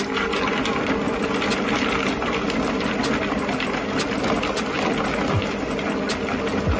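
ThermoCook Pro M 2.0 multi-cooker's motor and blade starting up and blending hot cashews and tomatoes at speed 4: a steady motor hum with irregular clicks and ticks over it.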